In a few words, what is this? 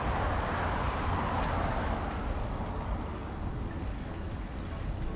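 car traffic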